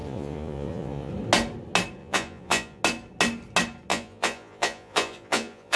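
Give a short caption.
Hand hammer striking red-hot 80CrV2 steel on a cast steel anvil while drawing out a knife blade's tip.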